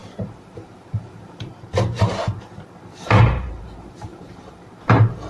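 Wooden boards of a homemade wooden press frame knocked and slid into place by hand: a few light knocks and some wood-on-wood rubbing, then two sharp wooden knocks nearly two seconds apart, the second near the end.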